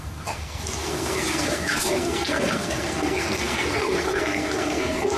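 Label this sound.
sink tap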